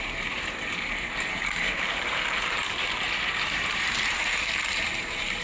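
Fisher-Price TrackMaster Hurricane motorized toy engine running along plastic track, its small motor and gears whirring with a rattle, two sharp clicks in the first half and a brief swell in loudness near the end.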